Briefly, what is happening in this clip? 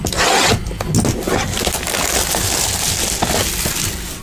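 Plastic wrap being torn open on a sealed trading-card box.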